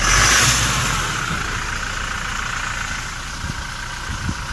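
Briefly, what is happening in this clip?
Toyota Hilux pickup's engine running as it drives through mud.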